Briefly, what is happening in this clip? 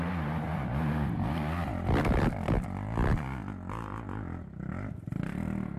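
Yamaha YZ450F four-stroke single-cylinder dirt bike engine revving under load as it climbs toward the microphone. It grows steadily louder.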